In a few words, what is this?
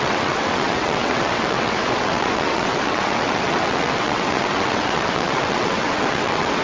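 river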